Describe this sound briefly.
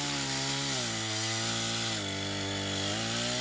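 Petrol chainsaw running hard and cutting wood, its engine pitch wavering up and down as the chain bites.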